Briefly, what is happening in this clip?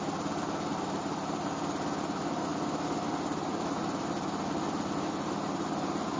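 Mobile rice-milling machine running steadily, its engine and mill giving a loud continuous drone while grain is being milled.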